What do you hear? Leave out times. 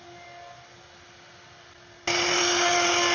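CNC router spindle cutting into a wooden bed panel.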